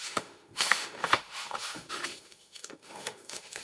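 Cardboard mailer and a plastic-wrapped item being handled: rustling, crinkling and scraping as the item slides into the mailer and the flap is pressed down, with a few short crisp clicks.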